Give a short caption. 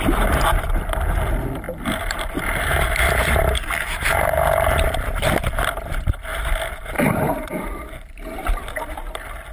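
Muffled water noise picked up by a camera in an underwater housing mounted on a speargun: a steady low wash and gurgling as it moves through the water just below the surface.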